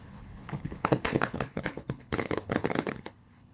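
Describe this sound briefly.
A cardboard shoe box being opened.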